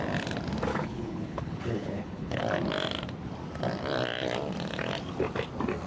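African elephants making low, rough rumbling and gurgling sounds while drinking, continuous and cutting off abruptly near the end.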